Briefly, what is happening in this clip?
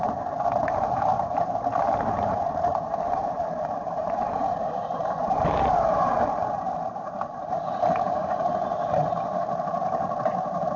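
Motorcycle engine running steadily at low speed and idling.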